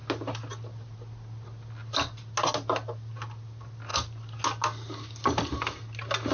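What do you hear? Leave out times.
Irregular sharp clicks and knocks of hand tools and metal parts being handled while a UPS is taken apart to free its transformer, over a steady low hum.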